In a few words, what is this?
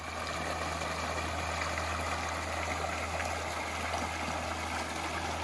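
stream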